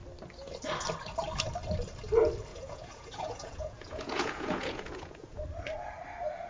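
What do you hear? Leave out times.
Liquid trickling and splashing as a dose of chlorine solution is poured from a small bottle into the plastic tank of a motorised sprayer. Scattered knocks and clicks of the bottle and container being handled come in between.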